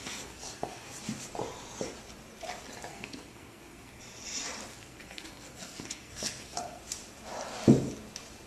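A Doberman and a kitten play-fighting: irregular soft scuffling of paws and fur against the carpet and the dog's snuffling as it mouths the kitten, with one louder low thump about seven and a half seconds in.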